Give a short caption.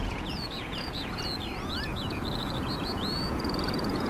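Several songbirds chirping and singing at once: quick high chirps, short rapid trills and a few rising whistles, over a steady low background of outdoor ambience.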